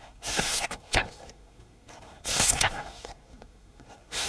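Pages of a book being turned one after another: a papery swish ending in a crisp flick, three times, about two seconds apart.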